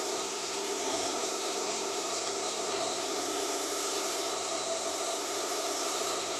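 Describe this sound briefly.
Paint spray gun running steadily while spraying paint onto a wall: a constant machine hum under a hiss of spraying air and paint.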